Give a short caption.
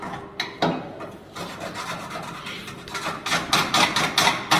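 Hand tool working on a steel bracing bar: a run of irregular sharp taps and rasping scrapes.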